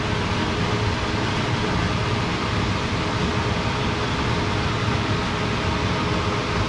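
Steady hum and hiss of a running fan, with a faint constant drone under it.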